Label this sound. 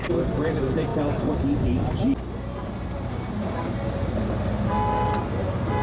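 engine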